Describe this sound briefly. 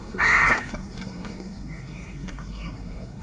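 A flock of house crows cawing as they compete over food.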